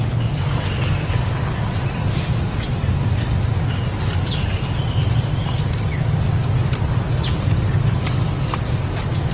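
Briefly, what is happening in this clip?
Bamboo rails being handled and lashed to wooden posts: scattered light clicks and rustles.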